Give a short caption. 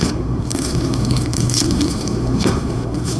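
Crunchy bead-filled slime crackling as a finger presses and pokes into it in a plastic jar, with a few sharp pops.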